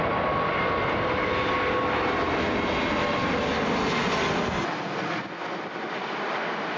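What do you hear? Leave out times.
Airbus A380's four jet engines passing low overhead with gear down.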